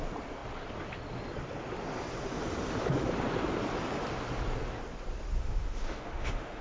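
Water rushing and splashing along the hull of a Great Dane 28 sailboat running downwind through waves, with wind buffeting the microphone. A brief knock comes about three seconds in, and the rush swells near the end.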